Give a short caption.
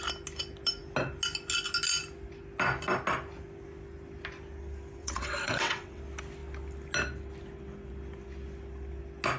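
Scattered clicks and knocks of utensils against a glass mixing bowl as mashed banana goes into the creamed butter mixture.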